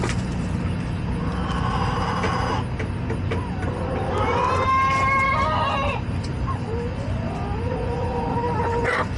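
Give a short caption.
Backyard chickens clucking and calling.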